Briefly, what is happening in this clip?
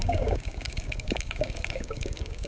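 Water noise picked up underwater by an action camera in its housing, with many scattered clicks.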